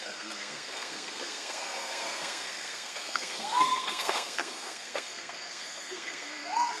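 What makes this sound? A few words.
animal call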